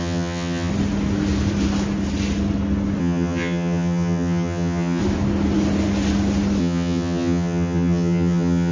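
A steady low machine hum, holding one even tone, with a few faint light clicks about one and a half to three and a half seconds in.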